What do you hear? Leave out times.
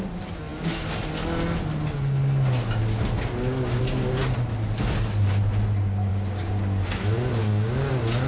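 Folkrace car's engine, heard from inside its stripped bare-metal cabin, revving up and down through gear changes and corners.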